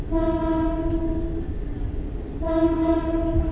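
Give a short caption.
A single-pitched train horn sounded again and again in long and short blasts, over the steady low running of an idling diesel railcar.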